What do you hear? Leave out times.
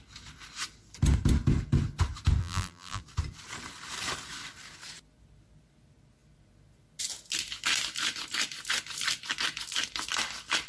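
Plastic cling film on a meat tray being torn and crinkled in several bursts as a tomahawk steak is unwrapped.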